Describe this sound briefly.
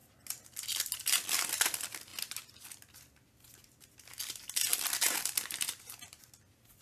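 Foil trading-card pack wrappers being torn open and crinkled by hand.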